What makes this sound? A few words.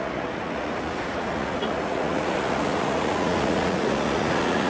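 jet engine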